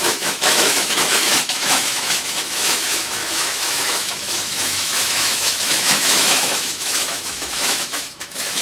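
Thin plastic protective bag rustling and crinkling as a flat-screen monitor panel is handled and slid out of it.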